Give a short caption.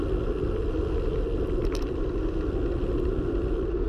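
Wind rushing over the microphone and tyres humming on asphalt as a mountain bike descends at speed, a steady loud noise with a hum that drifts slightly in pitch. A few light clicks come through from bumps in the road surface.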